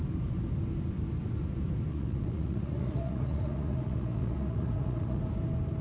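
Boeing 777-300 cabin noise heard from a window seat over the wing: a loud, steady low rumble of engines and airflow. A steady whine joins about three seconds in and holds.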